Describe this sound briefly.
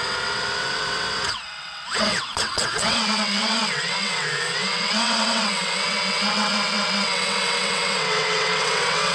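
Brushless motors of an iFlight Titan DC5 FPV quadcopter, heard from its onboard camera.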